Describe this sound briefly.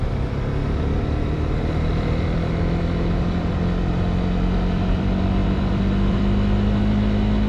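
Honda CB300R's single-cylinder engine running while riding.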